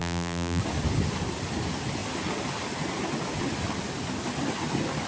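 Strong waterfall plunging into a rock pool: a steady rush of falling water.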